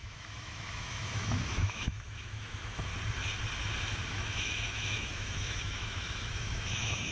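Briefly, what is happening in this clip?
Rush of wind over the microphone and the whir of a zipline trolley running fast down a steel cable, a steady low rumble with a hiss that swells and fades.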